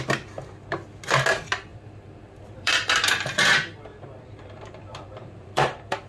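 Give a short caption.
Plastic and metal clicks and clatters of a Kenwood stand mixer being handled after switching off: the clear plastic pouring shield comes off the bowl and the mixer head is raised, lifting the balloon whisk out of the whipped eggs. The clicks come in small clusters.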